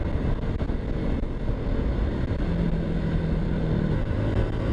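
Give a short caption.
Honda TMX 125's single-cylinder four-stroke engine running steadily while the motorcycle is ridden on the road, mixed with a constant rush of wind noise on the helmet-mounted camera; the engine note shifts pitch a few times as the speed changes.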